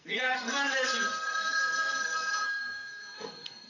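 Telephone bell ringing: one ring of about two seconds that fades away, over a brief voice at its start.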